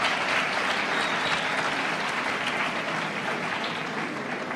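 Audience applauding, the applause slowly dying away toward the end.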